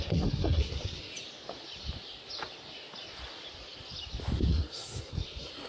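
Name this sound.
bird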